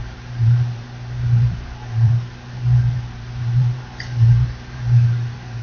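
A low background hum that swells and fades steadily, about four pulses every three seconds, over faint hiss.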